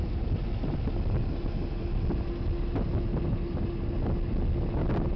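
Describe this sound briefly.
Diesel locomotive running along the track, heard from its outside platform: a steady engine drone and wheel rumble, with wind buffeting the microphone.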